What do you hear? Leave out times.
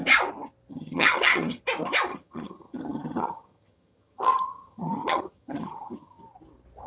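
Two small dogs play-fighting.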